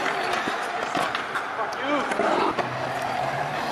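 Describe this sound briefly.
Stunt scooter wheels rolling over a concrete skatepark, with repeated sharp clacks of the scooter's deck and wheels hitting the concrete on landings.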